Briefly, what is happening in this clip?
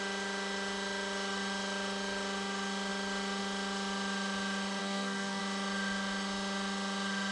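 Electric diesel transfer pump running steadily with an even hum, pumping fuel through a metered nozzle into the generator's tank on a slow fill.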